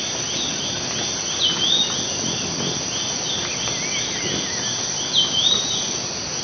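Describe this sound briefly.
Amazon rainforest ambience: a steady, high-pitched insect drone.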